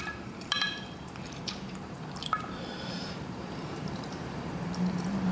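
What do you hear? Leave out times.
Chopsticks stirring and lifting noodles in sauce inside a glass food container, with wet squishing. The sticks tap against the glass several times, each tap with a brief ring.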